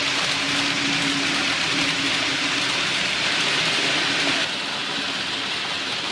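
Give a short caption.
Model trains running on a layout.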